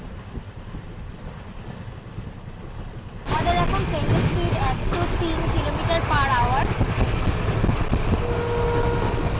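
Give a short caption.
Padatik Express passenger train running along the track, heard inside a sleeper coach as a steady low rumble.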